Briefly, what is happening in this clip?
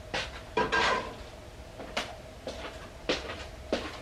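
Kitchen handling noise: a string of short knocks and clicks from a saucepan being moved and set on the stove and cupboard doors being worked, over a steady faint hum.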